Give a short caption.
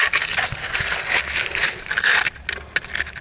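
Rustling and scraping of grass and soil being handled at a crab burrow, in short noisy bursts.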